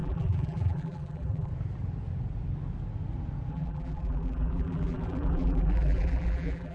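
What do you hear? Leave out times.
Road traffic.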